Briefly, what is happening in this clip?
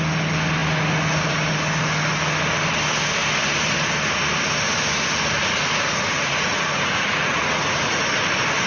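Boeing 737-800's CFM56-7B turbofan engines at taxi power as the airliner taxis by.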